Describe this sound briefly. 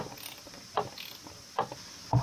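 Irregular sharp clicks and light knocks of wiring being handled and connected.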